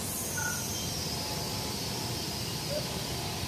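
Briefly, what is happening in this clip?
Industrial biscuit production line machinery running: a steady noisy hiss and hum with no clear rhythm.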